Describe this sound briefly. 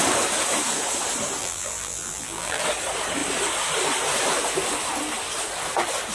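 Sea waves surging up a narrow rocky sea-cave channel and draining back.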